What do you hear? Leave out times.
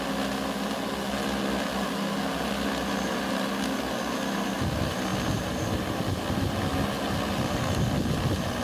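DJI Agras T30 spraying drone in flight, its six large rotors running with a steady loud hum of several tones over a rushing noise.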